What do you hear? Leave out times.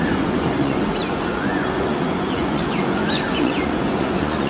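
Oriental magpie-robin singing.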